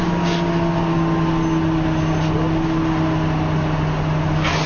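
Nissan Diesel compressed-natural-gas city bus running, heard from on board: a steady engine drone with a whine that slowly falls in pitch, and a short hiss about four and a half seconds in.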